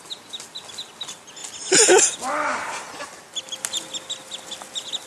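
Ducklings peeping rapidly and without pause, with a loud, harsh call from the mother duck about one and a half seconds in, followed by lower calls.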